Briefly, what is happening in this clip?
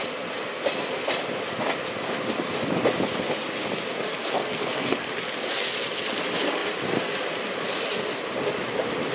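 Express train coaches rolling over the rails, heard from on board: a steady rumble of the wheels with irregular sharp clicks as they run over rail joints and points.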